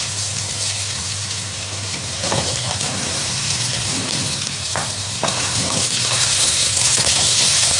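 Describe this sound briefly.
Hot oil sizzling in a metal karahi as cut okra goes in with frying potato cubes, a spatula stirring and tapping now and then against the pan.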